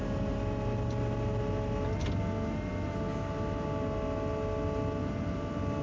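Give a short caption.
Volvo EW160A wheeled excavator's diesel engine and hydraulics running under load, with a whine that steps up and down in pitch several times as the boom and grapple rotator are worked. A few faint knocks come through.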